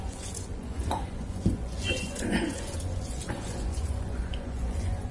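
Close-up eating sounds: wet chewing and mouth smacking, with fingers squishing and mixing rice against a steel plate in scattered small clicks.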